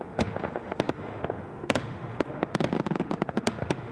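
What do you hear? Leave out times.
Fireworks display.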